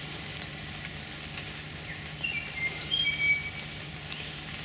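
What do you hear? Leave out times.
Tropical rainforest ambience.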